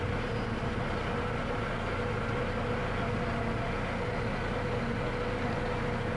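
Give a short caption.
Petrol car engine idling rough and misfiring, heard from inside the cabin as a steady running hum. The misfire comes from a spark plug boot that was not seated properly, so the spark was arcing through the rubber boot to the engine body.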